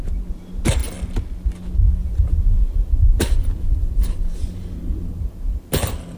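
A scoped rifle dropped onto a padded mat on snow, landing with a sharp thud three times about two and a half seconds apart, with low handling noise between the drops. This is a drop test to check whether the Trijicon Tenmile 3-18x44 scope holds its zero.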